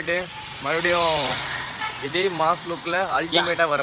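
Men's voices talking and calling out, one loud drawn-out exclamation about a second in.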